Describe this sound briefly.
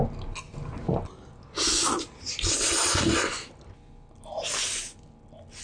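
Close-miked eating: quiet chewing and mouth clicks.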